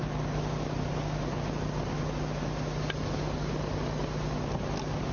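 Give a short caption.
Steady rushing background noise with a low steady hum underneath and a couple of faint clicks.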